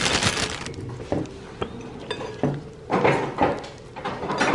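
A spatula scraping and clinking against a glass mixing bowl as chopped pecans are folded into thick brownie batter, in scattered short strokes. A noisy rustle fills the first second.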